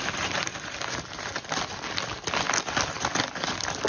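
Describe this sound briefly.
Clear plastic bag of pork rinds crinkling and rustling in dense crackles as it is opened and handled, a hand reaching in among the rinds.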